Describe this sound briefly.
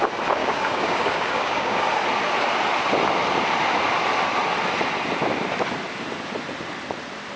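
Diesel-hauled passenger train approaching and passing close by on the rails.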